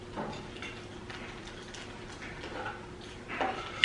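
Kitchen utensils tapping and scraping against a metal pot and bowls: a scattering of light clicks, with one sharper clink near the end.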